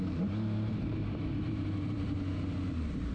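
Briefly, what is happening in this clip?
Motorcycle engine sound, starting with a Harley-Davidson Pan America 1250's V-twin revving up as it pulls away. Another motorcycle follows, running steadily.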